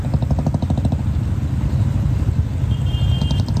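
Royal Enfield Bullet single-cylinder motorcycle engine running close by, with a loud, low, evenly pulsing exhaust beat. A short high-pitched tone sounds briefly about three seconds in.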